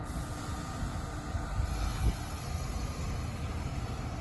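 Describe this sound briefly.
New York City Subway A train pulling out and away along the platform.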